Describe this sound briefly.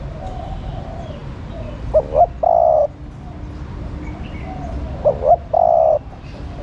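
Spotted dove (a hen, by the title) cooing in a repeated phrase: a couple of quick short notes.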